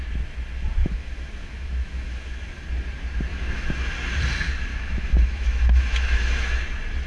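Wind rumbling on a bike-mounted camera's microphone with scattered knocks from the road, while a refuse truck overtakes very close alongside, its hiss swelling in the middle. A sharp knock near the end is the loudest sound.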